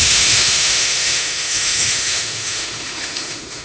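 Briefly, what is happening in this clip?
Tamarind-and-spice liquid poured into hot sesame oil with garlic and shallots frying in a metal pan.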